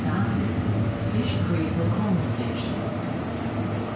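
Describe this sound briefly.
Electric light rail train running from the front cab.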